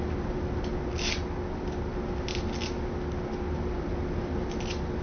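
Scissors cutting a sheet of pattern material along a drawn line, in three short runs of snips about a second and a half apart.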